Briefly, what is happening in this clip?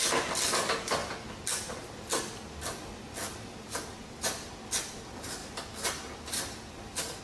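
Hand socket ratchet on a long extension clicking stroke after stroke as a 10 mm nut is backed off.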